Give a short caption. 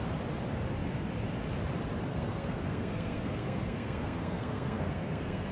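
Steady rush of fast-flowing water where a strong current runs into the lake, with wind rumbling on the microphone.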